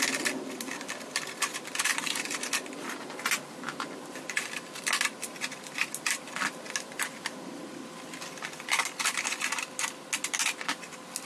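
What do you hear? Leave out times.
Scissors cutting into a thin plastic PET bottle, the plastic crackling and clicking as it is snipped and bent into flaps: an irregular run of sharp clicks, busier in stretches.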